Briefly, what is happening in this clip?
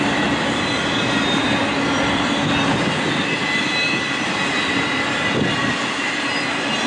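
Intermodal freight train passing close by: double-stack container cars and trailer-carrying flatcars rolling past with a steady, loud rumble and clatter of steel wheels on rail. A thin high wheel squeal runs through it, stronger in places.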